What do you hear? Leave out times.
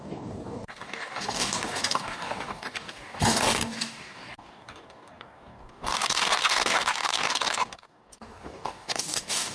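A car tyre rolling over and crushing small brittle objects, such as a row of dry pasta tubes and hard-shelled candies.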